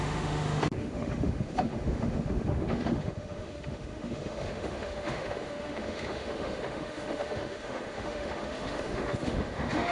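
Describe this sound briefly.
Heavy construction machinery working, in three short scenes. First a mobile rock crusher fed by a tracked excavator runs.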